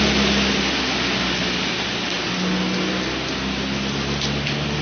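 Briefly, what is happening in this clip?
A motor vehicle passing.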